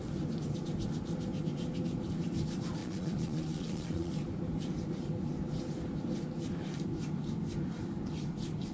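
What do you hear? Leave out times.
Hands rubbing together with alcohol hand rub: a soft, continuous swishing of skin on skin, over a steady low room hum.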